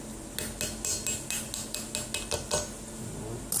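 A run of light metallic clicks, about five a second, as a ball bearing is worked by hand into the angle grinder's metal gear housing, followed near the end by a louder clatter of metal on metal.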